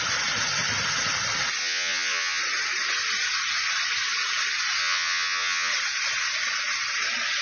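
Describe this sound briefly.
Laser cutting machine at work: a steady, loud airy hiss of blowing air.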